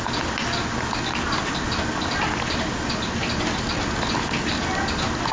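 Hampton Bay Miramar 60-inch ceiling fan running, with a steady low hum and a light, even ticking several times a second, plus a few sharper clicks.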